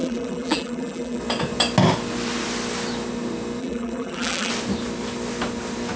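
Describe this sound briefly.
Kitchen work sounds: scattered knocks and clinks of cabinet doors, dishes and utensils.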